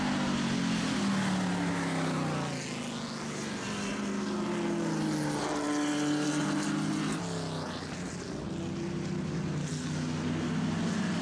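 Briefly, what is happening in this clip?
Racing engines of historic sports-racing cars going past on a wet track, revving through gear changes with the pitch dropping as each car goes by, over the hiss of tyre spray.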